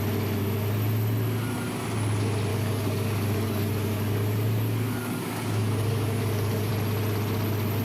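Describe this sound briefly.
Scania DC16 diesel engine running a drum wood chipper at full speed while the drum chips whole logs.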